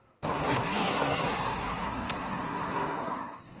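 Steady road traffic noise, starting about half a second in after a brief silence and fading out near the end.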